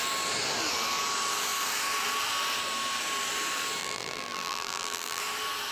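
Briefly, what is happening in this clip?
Numatic Quick cordless stick vacuum switched on with a click.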